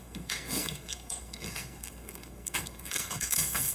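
Scissors cutting into the top of a vacuum-packed foil brick of ground coffee, breaking its seal: a few sharp snips, then a quick run of snips and crackling of the stiff packaging near the end.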